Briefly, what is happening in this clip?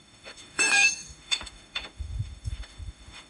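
Wrench and metal parts clicking and tapping irregularly while the brake linkage of a Štore 404 tractor is bolted back together.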